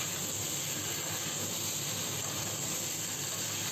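Boiled baby potatoes and spice paste sizzling in a hot kadai as they are stirred and fried, a steady hiss.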